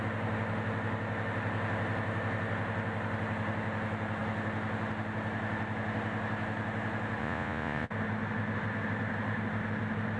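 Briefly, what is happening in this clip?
British Rail Class 55 Deltic locomotive's twin Napier Deltic two-stroke opposed-piston diesel engines idling steadily with the locomotive at a standstill.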